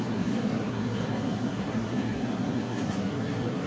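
A steady low machine hum with an even background hiss, holding constant.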